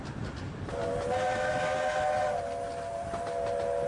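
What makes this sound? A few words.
steam whistle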